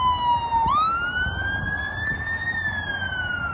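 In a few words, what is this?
siren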